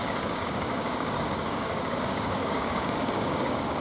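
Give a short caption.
Steady roar of ocean surf breaking at the river mouth, an even wash of noise with no separate events.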